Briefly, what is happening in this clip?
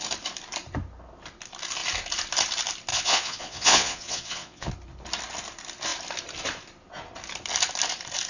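Foil trading-card pack wrappers crinkling and tearing as packs are handled and ripped open, with cards shuffled between; an irregular run of rustles and crackles.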